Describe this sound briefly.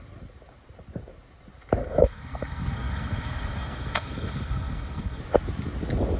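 Mostly quiet, with a few scattered knocks and clicks of rocks being set in place under a pickup's front tire.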